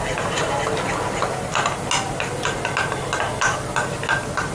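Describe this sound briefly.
A spoon stirring a thick gram-flour and turmeric paste in a plastic bowl.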